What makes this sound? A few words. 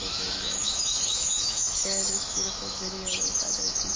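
birds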